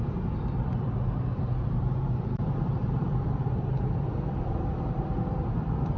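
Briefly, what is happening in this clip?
Car engine and road noise while cruising.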